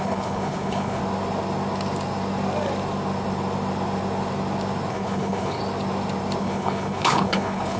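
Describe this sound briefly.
Small phone parts and circuit boards being handled on a work table, clicking and tapping in two short clusters, over a steady electrical hum.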